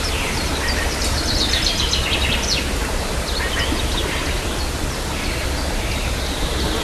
Pakalniai, Lithuania, at the lake